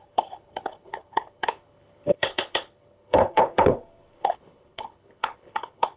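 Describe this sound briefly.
Salad ingredients tipped and scraped into a bowl from a wooden cutting board: irregular taps, knocks and scrapes.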